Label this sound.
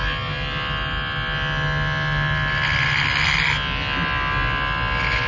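hair clipper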